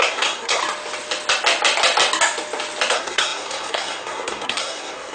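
Wire whisk beating chocolate cake batter in a stainless steel bowl, its wires clicking fast against the sides in quick bursts that thin out in the second half.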